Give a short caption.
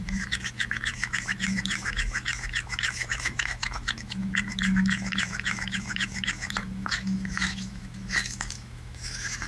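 Wooden stir stick scraping and ticking fast against the sides and bottom of a clear mixing cup as epoxy resin and hardener are stirred together, faint and almost continuous. It is the mixing stage, kept up until the milky strands in the resin clear.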